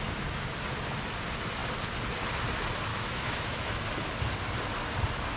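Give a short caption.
Steady rush and splash of a fountain jet falling back into the water of an indoor river.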